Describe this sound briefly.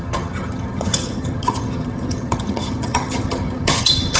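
Scissors cutting the stiff shank of a pointe shoe.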